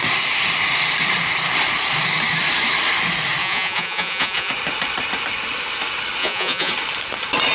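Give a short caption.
Beef sizzling in sauce in a small aluminium camping pan over a portable gas stove, with a metal spatula stirring and scraping against the pan.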